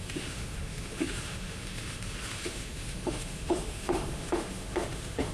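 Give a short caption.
Wooden spatula stirring and folding thick, sticky ube biko (glutinous rice cooked in coconut cream) in a pot over heat, with a steady soft sizzle from the cooking rice.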